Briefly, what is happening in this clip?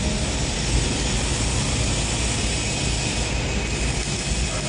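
Flux-cored arc welding on thin steel: the arc gives a steady crackle and sizzle with spatter as the welder runs a bead in the horizontal position.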